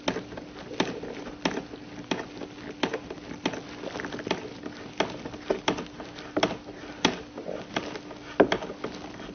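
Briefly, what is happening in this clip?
Scattered light metallic clicks and taps as a small socket is turned by hand on the mounting screws and bolts of a carbon-fibre side skirt, over a steady low hum.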